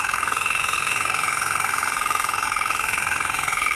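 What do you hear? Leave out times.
Power weeder's small engine running steadily under load as its rotor tills the soil.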